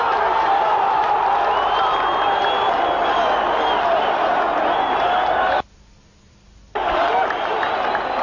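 Large stadium football crowd cheering and shouting after a goal, with many voices overlapping and some clapping. The sound cuts out abruptly for about a second just past the middle, then the crowd noise comes straight back.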